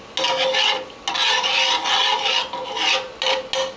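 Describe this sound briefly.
Small wire whisk beating cocoa powder into warm water in a metal skillet, its wires scraping the pan in rapid, continuous strokes.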